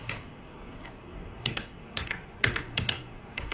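Typing on a computer keyboard: sharp keystrokes coming in uneven little runs with short pauses between them.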